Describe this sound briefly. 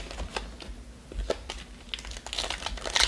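Plastic trading-card pack wrappers crinkling and tearing as packs are opened one after another, with cards handled in between.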